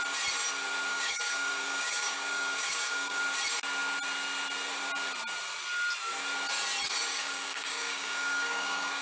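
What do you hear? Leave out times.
Table saw running with a steady whine, its blade set about 10 mm high to cut a shallow recess across a wooden piece on a crosscut sled.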